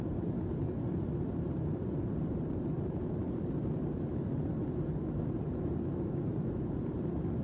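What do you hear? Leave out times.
Steady cabin drone of a Boeing 737-700 airliner in flight, the rush of airflow and its CFM56-7B jet engines heard from a passenger seat.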